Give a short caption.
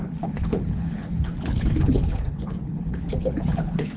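Water sloshing, trickling and dripping around a kayak, with irregular knocks and splashes from handling.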